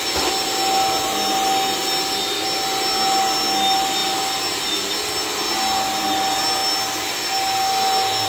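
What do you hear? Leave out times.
Cordless stick vacuum running on carpet: a steady motor whine over the rush of air through the powered floor head.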